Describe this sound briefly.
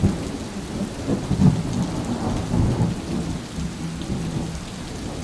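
Thunderstorm.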